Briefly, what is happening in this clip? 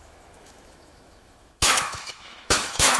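Shotgun shots.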